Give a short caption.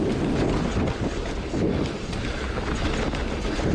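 Wind buffeting the microphone of a rider moving along a rough, muddy mountain-bike trail, with irregular bumps and rattles of the ride underneath.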